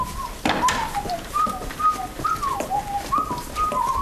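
A person whistling a tune in short notes, several of them sliding down in pitch.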